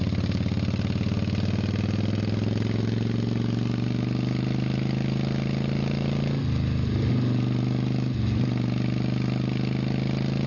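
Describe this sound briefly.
1946 Harley-Davidson WL's 45-cubic-inch flathead V-twin running under way at low to moderate speed, its engine note falling and rising with the throttle.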